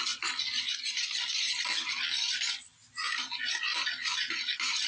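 Wire balloon whisk beating yogurt and sugar in a bowl: fast swishing, scraping strokes of the wires, with a brief pause about three seconds in.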